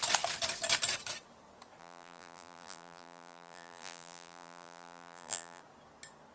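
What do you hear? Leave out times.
Stainless wire balloon whisk beating egg and sugar in a glass bowl: fast, dense clinking of the wires against the glass with a light ringing tone.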